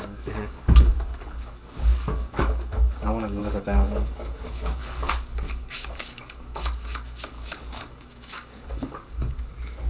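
Pokémon trading cards being handled and flicked through one by one, with a quick run of card snaps and rustles in the second half.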